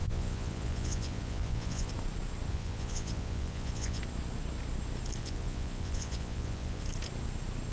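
Curly horse trotting under a rider on arena sand: soft, muffled hoofbeats under a steady low rumble, with a faint high click about once a second.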